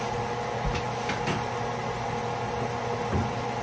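A few light knocks and clatters from kitchen cupboards and containers being handled, the loudest a little after three seconds in, over a steady kitchen hum.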